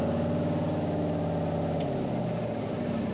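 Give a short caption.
Cummins V-555 'Triple Nickel' V8 diesel in a 1972 Brockway truck, heard from the cab, running steadily.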